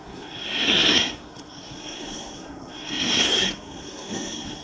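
A sleeping German Shorthaired Pointer puppy breathing noisily in its sleep, with an audible hissy breath about every two and a half seconds: two breaths, about a second in and about three and a half seconds in.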